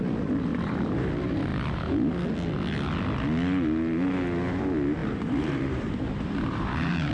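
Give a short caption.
A 450 motocross bike's four-stroke engine, heard on board, revving up and down over and over as it is throttled and shifted around the track.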